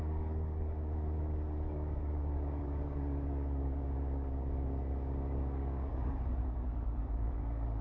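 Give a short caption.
2002 Suzuki GSX-R1000 K2's inline-four engine running under way, its pitch rising and falling gently several times with the throttle, over a steady low rumble.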